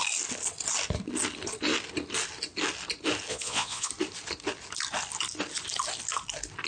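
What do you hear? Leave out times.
Close-miked crunching and chewing of crispy fried chicken skin.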